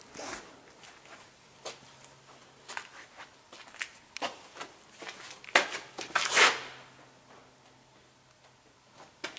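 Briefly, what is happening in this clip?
Someone moving about: irregular rustles, scuffs and crackles.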